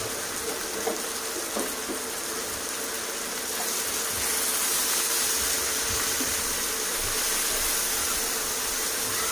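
Chopped vegetables and spices sizzling in hot oil in a non-stick frying pan, with a steady hiss that grows louder about three and a half seconds in as a spoon stirs them.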